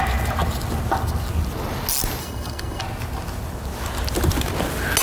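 Hand-work noise at a power steering pump's hose fittings: a few light clicks and taps of tools and parts, a short rustle about two seconds in, and a sharper click near the end, over a low steady hum.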